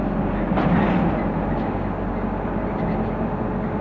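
Inside a moving Dennis Dart SLF single-deck bus: its diesel engine runs steadily under way with road and body noise. About a second in there is a louder jolt and rattle, and a smaller knock follows near two seconds.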